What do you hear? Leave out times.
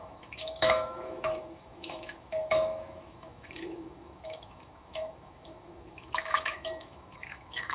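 Sugar syrup dripping faintly off a black slotted spoon back into an enamelled pot as cardamom shells are scooped out, with a few sharp taps of the spoon against the pot.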